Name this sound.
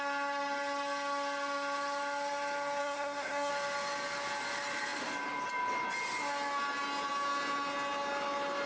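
train horn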